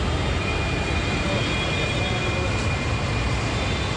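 Steady street traffic noise, a continuous low rumble.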